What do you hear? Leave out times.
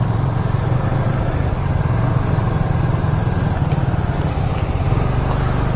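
Motorcycle engine running as the bike rides through waterfall runoff flowing across the road, with the steady rush of water throughout.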